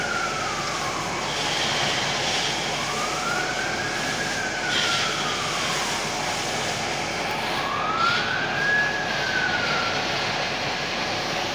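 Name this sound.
siren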